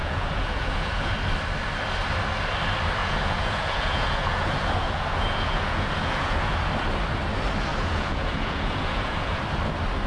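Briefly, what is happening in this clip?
Steady road noise of a car driving along a city street: a low rumble with tyre and wind hiss, holding even with no sharp events.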